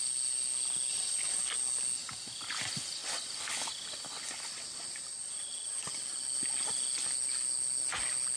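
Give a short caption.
Insects trilling in the grass, a steady high thin drone that drops out and comes back, with repeated short chirps and a few scattered sharp clicks and soft knocks.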